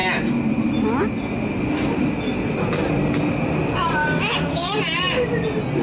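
Scattered voices of children and adults talking in short bursts, with a child's high voice around three and a half to four and a half seconds in, over a steady low background hum.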